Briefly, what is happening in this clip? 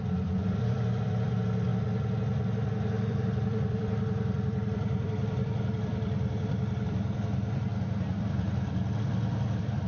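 Twin-turbo Lamborghini Gallardo V10 idling with a steady hum.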